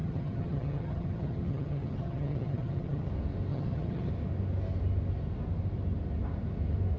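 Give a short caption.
Vallvidrera funicular car running down its track, heard from inside the car.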